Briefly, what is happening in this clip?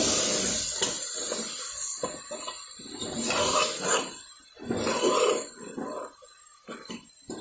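A steel ladle stirs mutton and spice masala in an aluminium pressure-cooker pot, making irregular scrapes and knocks against the metal.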